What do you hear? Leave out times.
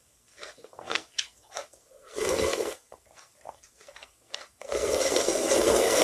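Close-up eating sounds: a person chewing crunchy food, among it a raw green chili pepper, with many small crisp crunches.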